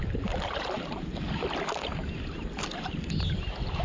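Shallow water lapping and sloshing around a wading angler's body, with small irregular splashes and wind rumbling on the microphone.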